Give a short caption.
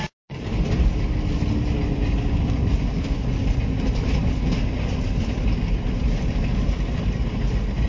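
Hyundai GRX diesel engine idling steadily, with a rapid faint beeping, running freshly fitted injector nozzle tips.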